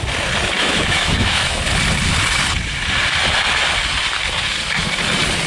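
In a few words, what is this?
skis on snow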